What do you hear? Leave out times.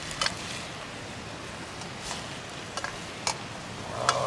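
Pieces of mouse meat frying in a black iron wok over a wood fire, a steady sizzle, while a metal ladle stirs them and taps the pan with occasional sharp clicks.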